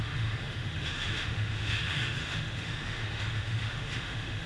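Loaded container and flat wagons of a freight train rolling past at speed: a steady rumble of steel wheels on rail, with the higher hiss of the wheels swelling for a moment about two seconds in.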